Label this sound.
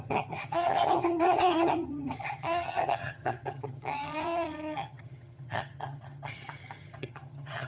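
baby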